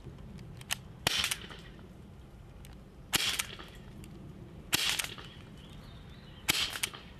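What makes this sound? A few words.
air revolver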